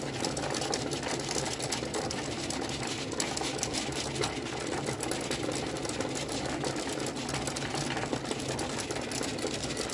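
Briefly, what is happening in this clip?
Cricut Maker 3 cutting machine running a cut in Smart Vinyl, its motors giving a steady mechanical whir with fast, fine ticking.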